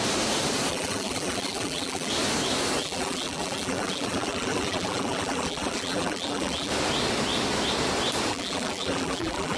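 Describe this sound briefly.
Machete blade striking a rotting palm stump.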